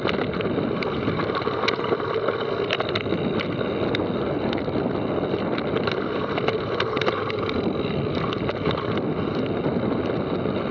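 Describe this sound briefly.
Wind rushing over the microphone of a camera on a mountain bike riding down a trail. Underneath is the steady noise of the tyres on the dirt, with frequent small clicks and rattles from the bike.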